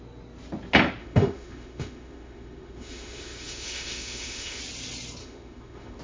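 Two sharp knocks about a second in, then a kitchen faucet running for about two and a half seconds with a steady hiss of water, turned on and off.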